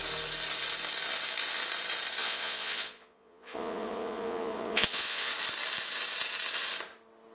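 MIG welder arc tack-welding small steel blocks onto a steel plate: two steady bursts of arc noise of about three seconds each with a short pause between, then a brief burst near the end.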